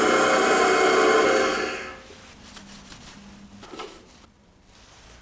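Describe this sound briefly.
Small milling machine's spindle switched on, running with a steady whine as a small end mill cuts a slot into a tiny brass block.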